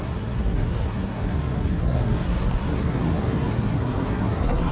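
Gusty tropical-storm wind buffeting the microphone over the steady noise of heavy surf breaking, with a stronger gust near the end.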